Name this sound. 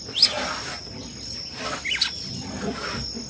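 red-cowled cardinal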